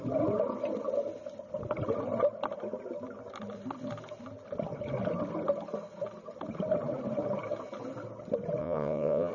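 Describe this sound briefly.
Scuba diver's breathing heard underwater.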